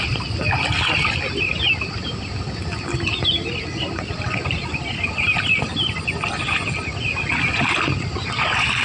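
Scattered bird chirps over open water, with light sloshing of a person wading through shallow, muddy lake water.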